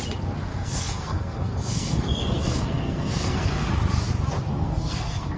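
Busy open-air night-market ambience: a steady low rumble of crowd and traffic with faint chatter, and short hissing bursts that repeat roughly once a second.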